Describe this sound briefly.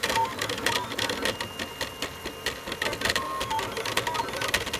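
Ultimaker 3D printer at work, its stepper motors whining in short runs of steady tones that keep changing pitch as the print head darts about, over a dense rapid clicking.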